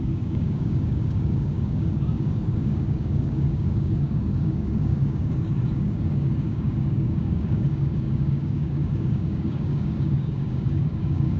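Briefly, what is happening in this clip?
Steady low rumble of airliner cabin noise inside a Boeing 777-300ER on approach with flaps extended: its GE90 engines and the airflow over the fuselage and wing, with a faint steady hum under it.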